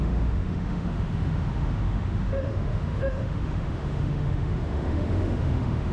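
Busy city road traffic with a steady rumble of passing cars and buses. Two short toots sound close together near the middle.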